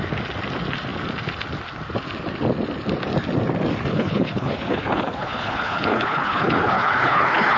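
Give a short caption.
Wind rushing over the microphone while cycling along a highway, a steady noisy roar that swells a few times.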